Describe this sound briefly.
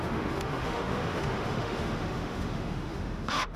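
Steady rush of breaking surf and wind on the beach.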